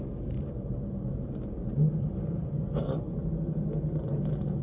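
Car engine running steadily at cruising speed with road rumble, heard from inside the cabin of the following car. About three seconds in there is a short knock.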